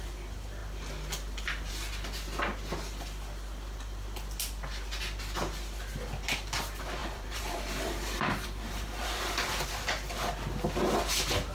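Paper pages of a colouring book being turned and handled: soft rustles and light taps, with one sharper click about two-thirds of the way in and a run of rustling near the end.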